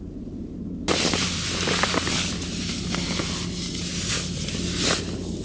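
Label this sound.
rustling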